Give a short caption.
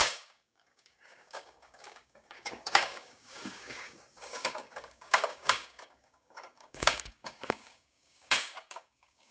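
Plastic snap clips of a Lenovo ThinkCentre M820z all-in-one's back cover popping loose one after another as the cover is pulled off by hand. It makes a string of sharp snaps at irregular intervals, with plastic rubbing between them.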